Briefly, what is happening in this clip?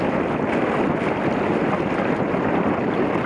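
Steady wind buffeting the microphone over water rushing along the bow of a sailboat under sail, with a couple of faint clicks.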